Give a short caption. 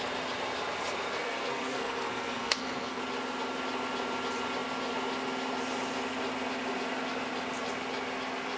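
Clausing Colchester 21-inch geared-head lathe running under power with a steady hum.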